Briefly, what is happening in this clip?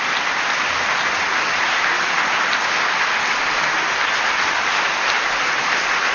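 Theatre audience applauding.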